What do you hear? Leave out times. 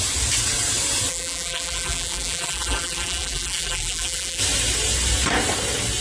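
New York strip steaks sizzling steadily in olive oil in a hot carbon steel pan, with a few sharp clicks through it, the loudest late on.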